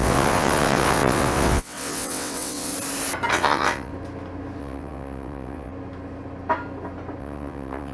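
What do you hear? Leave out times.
Electric arc welding on steel.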